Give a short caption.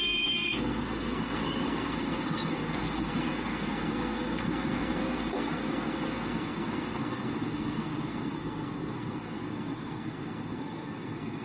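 SANY SY225 excavator's diesel engine running steadily as it digs and dumps soil.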